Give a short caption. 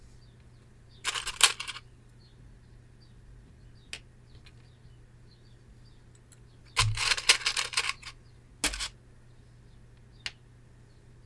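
Wooden matchsticks rattling in a cardboard matchbox as the box is handled, in four short bursts, with a few light ticks of single matches laid down on a leather desk pad between them.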